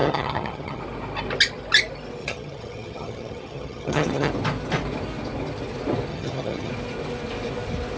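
Metal lathe: a few sharp metal clicks and clinks as the welded tie rod is handled in the chuck and the carriage handwheel is turned, then a steady machine hum with a fixed tone that starts about halfway through.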